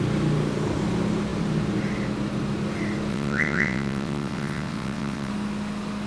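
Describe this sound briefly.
Street ambience.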